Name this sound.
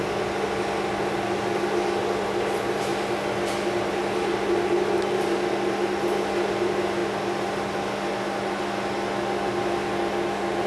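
hum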